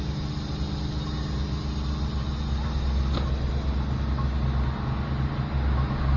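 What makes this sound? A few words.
truck engine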